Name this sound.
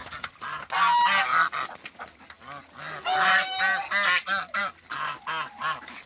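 goose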